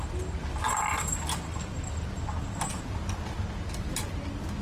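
Toys on a kittens' scratching post jangling and clattering as they are batted: a hanging metal bead chain and toy rattling in short bursts, the loudest about a second in, with a few single clicks after.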